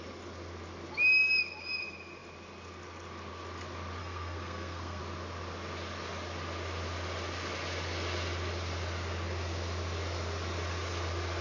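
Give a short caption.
Diesel train approaching, its engine and rail noise growing steadily louder.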